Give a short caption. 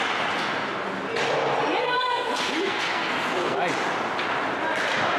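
Ice hockey play in an echoing indoor rink: repeated thuds and slams of pucks, sticks and players hitting the boards and glass.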